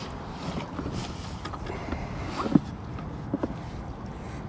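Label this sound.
boat knocks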